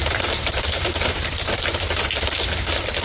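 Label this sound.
rain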